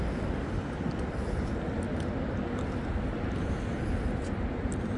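Steady, even rumble of wind and water around an open boat at sea, low-pitched and without distinct events.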